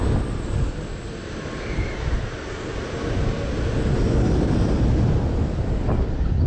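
Wind buffeting the microphone of a rider-mounted action camera on a moving fairground thrill ride: a steady low rumble with no voices.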